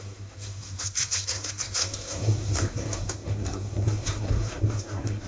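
Guinea pig chewing a crisp lettuce leaf held in the fingers: quick, irregular crunching clicks. They are sparse at first and come thickly from about half a second in.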